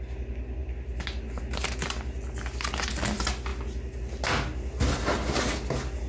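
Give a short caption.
Clear plastic zip bag with a charging cable inside being handled and crinkled.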